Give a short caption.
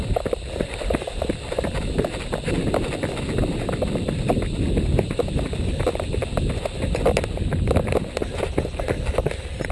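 A runner's footfalls on a dirt trail, an irregular run of thuds with rubbing and jostling noise, picked up by a body-worn action camera.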